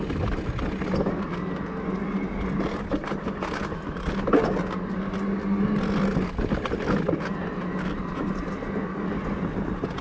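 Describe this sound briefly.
Electric mountain bike with a Bosch drive unit ridden along a dirt singletrack. The motor gives a steady hum over the rolling of the tyres, with a few sharp knocks and rattles as the bike goes over bumps.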